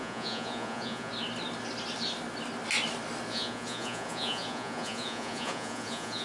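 Small birds chirping over and over, about two chirps a second. About three seconds in, a single sharp click from a kitchen knife cutting through a potato slice and striking the plate.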